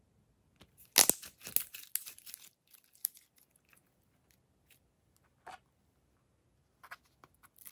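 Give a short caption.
Glossy glitter slime being stretched, folded and squished by hand, making sticky crackling, snapping and tearing sounds.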